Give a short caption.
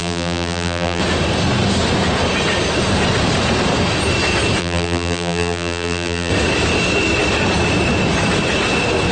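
Freight cars of a manifest train, tank cars and covered hoppers, rolling past at steady speed: a continuous rolling rumble with occasional wheel clicks over the rail joints.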